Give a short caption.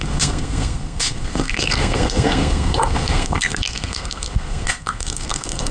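Gum chewed close to the microphone: irregular wet smacks and small clicks of the mouth.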